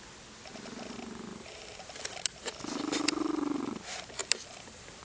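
Lynx point Siamese cat purring in rumbling bouts, a soft one about a second in and a louder one about three seconds in, with a few sharp clicks in between.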